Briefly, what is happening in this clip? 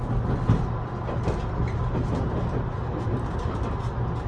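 Interior running noise of a JR Kyushu 787 series electric express train in motion.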